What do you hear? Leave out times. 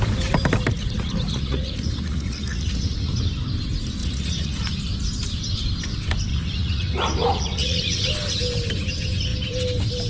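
Birds calling and chirping, with occasional faint clicks and knocks.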